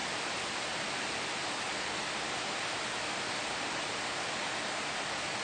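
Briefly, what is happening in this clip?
Heavy rain pouring on corrugated tin roofs and trees: a steady, even hiss.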